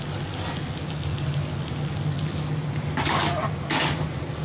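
Hot oil in an aluminium kadai sizzling lightly, with few bubbles left, as a fried rice-flour thattai is lifted out on a slotted steel ladle; the dying-down bubbling is the cook's sign that the thattai is done. Two short clatters come a little after three seconds and around four seconds in.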